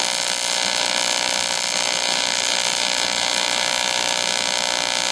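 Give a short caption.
AC TIG welding arc on aluminum from an Everlast PowerTig 250EX.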